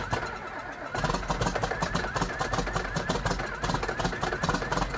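Tractor diesel engine running rough just after a cold start, with a fast steady firing pulse. It grows louder and deeper about a second in, as if the throttle were raised.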